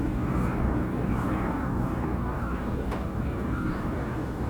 Alsace Corré, Réunion - 20140425 1126 1130 comparaison AS350B3 EC130 même trajectoire
Dans les montagnes de l'ÎLE DE LA RÉUNION, le tourisme par hélicoptère provoquant des nuisances sonores, une compagnie a fait des effort et utilise une "machine d'exception", "l'hélicoptère le plus silencieux du monde" dixit EC130B4 qui fait le même son que les EC130 au look un peu différent. Cette machine d'exception suivant justement un vieux bouzin du genre "Écureuil" des années 1990 vous pourrez apprécier ici l'incroyable réduction des nuisances sonores!!!
Sachez aussi que quand on mesure du son en dB, c'est bien souvent des dB(A), en réduisant de la mesure d'un facteur 40 (-16 dB le 100Hz) et d'un facteur 10.000 (-39dB) le 30Hz, vous comprendrez à quel point on est à coté de la plaque concernant une comparaison au sonomètre du bruit d'un hélicoptère, et d'autant plus que l'essentiel de la nuisance sont ces vibrations qui ébranlent tout!
La Réunion, France, 25 April 2014